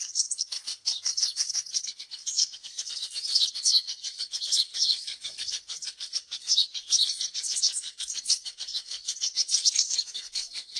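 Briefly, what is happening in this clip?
Sunbirds calling: dense, rapid, high-pitched chirping and trilling that runs almost without pause.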